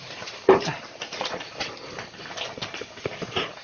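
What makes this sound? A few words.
mortar and pestle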